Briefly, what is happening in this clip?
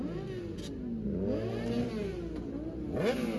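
Several superbike engines revving over and over, their overlapping revs rising and falling in pitch again and again.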